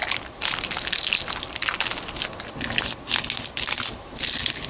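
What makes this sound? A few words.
cosmetics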